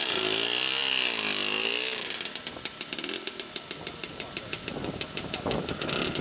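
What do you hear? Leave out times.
Lambretta scooter's two-stroke single-cylinder engine pulling away.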